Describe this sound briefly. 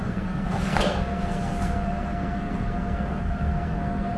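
A steady mechanical hum with a thin constant whine runs through the room, while dogs moving about on vinyl floor mats among their toys make a few soft taps and knocks.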